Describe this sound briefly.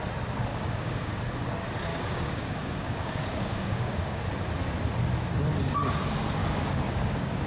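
City street ambience: a steady low rumble of road traffic.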